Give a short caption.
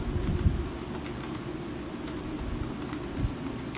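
Irregular key clicks from one-handed typing on the OneGx1 mini laptop's small keyboard, with a few dull low thumps.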